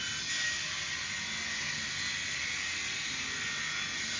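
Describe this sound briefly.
Circular saw fitted with an abrasive blade cutting through steel street grating.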